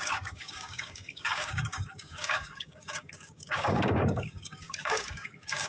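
Wet gill net being hauled hand over hand over the side of a small boat: seawater dripping and splashing off the net in irregular bursts, with one louder splash about four seconds in.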